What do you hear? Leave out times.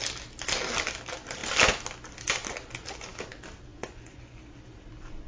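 Foil wrapper of a hockey card pack being torn open and crinkled in the hands.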